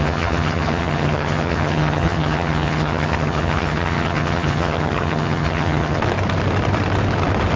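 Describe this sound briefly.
Steady, even rushing noise of stormy surf and rain, with a low rumble underneath and no distinct events.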